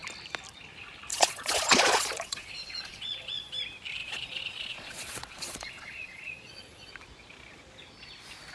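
Small birds chirping repeatedly. About one and a half seconds in, a brief, loud splash-like rush of noise, as a hooked crucian carp is brought in at the water's edge.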